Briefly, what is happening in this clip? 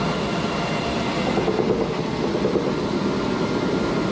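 Rotary carpet extraction machine running: a steady suction rush with a motor whine as the spinning head works the carpet.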